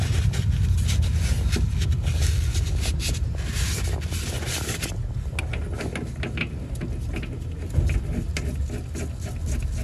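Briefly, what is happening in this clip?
Threaded aluminium filter plug of the active ride suspension being turned in by a gloved hand.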